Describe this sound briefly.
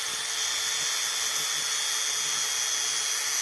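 Angle grinder running at full speed and grinding metal, throwing sparks.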